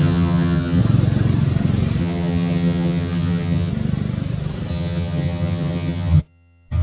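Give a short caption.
Outdoor ambience: a steady high-pitched insect drone over a low engine rumble.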